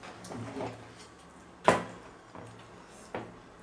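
Close-up eating sounds from rice eaten by hand off a metal plate: soft mouth and hand noises with a few clicks, the loudest a sharp click about two seconds in.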